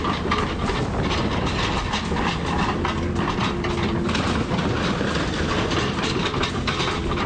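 Metal being crushed and clashing in heavy machinery: a loud, continuous clatter of many rapid metal knocks and grinding over a steady low machine hum.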